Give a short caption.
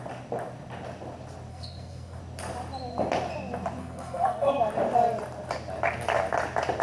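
Ping-pong ball clicking off paddles and the table in irregular rally strokes.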